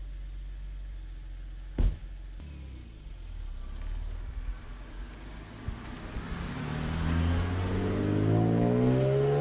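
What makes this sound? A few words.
car engine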